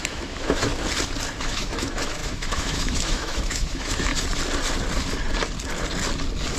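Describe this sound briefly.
Mountain bike ridden over a rocky trail strewn with fallen leaves: a dense, irregular clatter of tires knocking over rock and roots, with rattles from the bike, over a steady low rumble.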